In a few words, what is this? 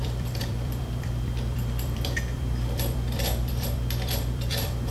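sensor nut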